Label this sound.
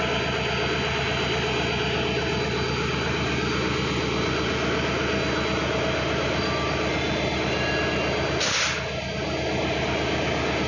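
diesel locomotive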